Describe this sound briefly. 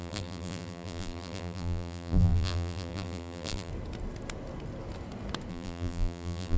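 Needle and embroidery thread working through cotton fabric held taut in an embroidery hoop.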